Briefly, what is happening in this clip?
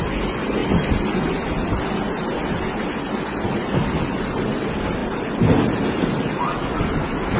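Cyclone-force wind buffeting the microphone in heavy gusts.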